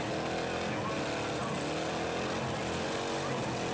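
Several demolition derby cars' engines revving hard at once, their pitch sweeping up and down in overlapping waves, as cars locked together in a pile-up strain against each other.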